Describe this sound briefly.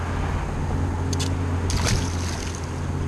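Boat's outboard motor idling steadily as a low hum, with a few short clicks over it.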